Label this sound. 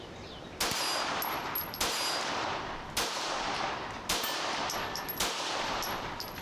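pistol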